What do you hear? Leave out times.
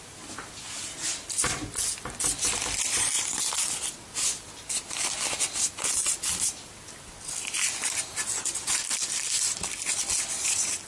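Baking paper crinkling and rustling under hands as a puff pastry pocket is folded and pressed on it, in irregular crackly spells with short pauses.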